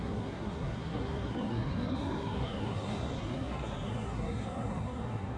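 Amsterdam metro train arriving at a platform as it slows: steady running noise with high brake squeals that glide down in pitch. A short, loud hiss comes near the end.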